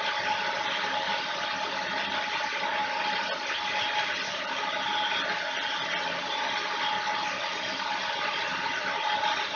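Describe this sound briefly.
An electric motor driving a gearbox and two belt-driven alternators runs steadily with a constant whine, while a stick-welding arc crackles at times.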